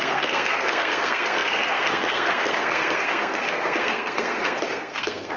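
Audience applauding, a steady dense clapping that fades away in the last second.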